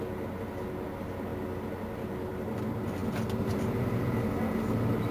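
Mercedes-Benz Citaro C2 city bus engine running steadily at standstill, growing louder about three seconds in.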